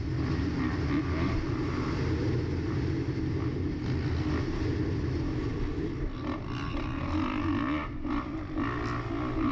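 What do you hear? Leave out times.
A 450cc four-stroke motocross bike's engine, heard from on board while riding a dirt track.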